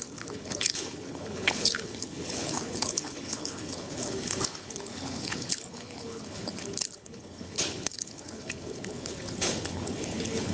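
Irregular small clicks, crunches and rustles close to the microphone, over a steady low murmur.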